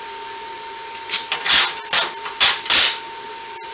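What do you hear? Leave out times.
Sharp metal clanks and clicks as steel parts and clamps are handled on a welding bench.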